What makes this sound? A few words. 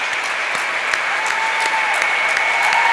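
audience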